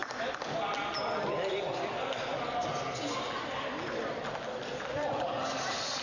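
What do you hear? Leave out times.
Table tennis balls clicking off tables and bats across a busy sports hall, many short, sharp clicks at irregular times, over a steady hubbub of voices.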